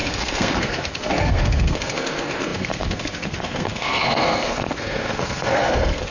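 Heavy, gasping breaths about every second and a half from someone pushing a bicycle up a slippery climb, over a fast run of ticks from the bicycle's rear freewheel clicking as the bike is wheeled along.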